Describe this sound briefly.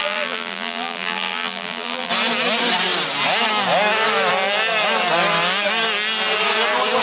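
Several youth motocross bikes' engines revving up and down, overlapping. The pitch rises and falls over and over as the riders open and close the throttle through the corners and straights.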